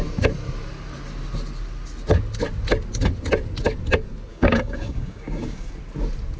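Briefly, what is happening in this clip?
Kitchen knife chopping tomatoes on a wooden cutting board: a few single chops.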